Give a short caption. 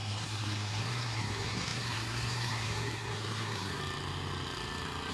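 Pickup truck engine running steadily under load as it drives through deep mud, a continuous low drone.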